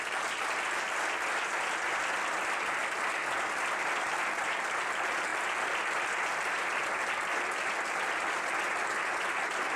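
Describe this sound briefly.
Audience applauding.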